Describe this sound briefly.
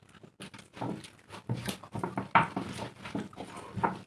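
Wet mouth sounds of two people eating soft khichdi by hand: irregular slurps, smacks and chewing, with fingers wiping the steel plates.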